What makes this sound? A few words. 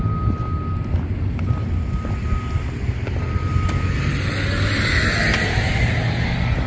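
reversing alarm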